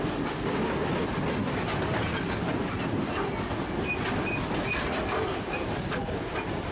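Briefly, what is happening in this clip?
Passenger train heard from onboard, rolling steadily along the track: a continuous running noise of steel wheels on rails with scattered clicks.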